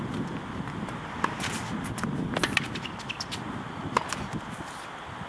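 Tennis rally on a hard court: sharp pops of racket strikes and ball bounces every second or so, with wind rumbling on the microphone.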